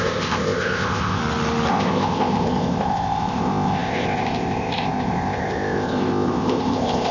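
Didgeridoo playing a steady low drone, with slowly shifting overtone sweeps above it.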